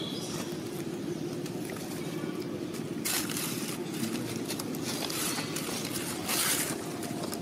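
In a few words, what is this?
ambience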